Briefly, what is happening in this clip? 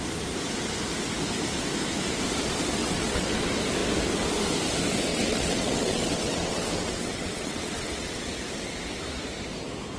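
Rushing mountain creek water.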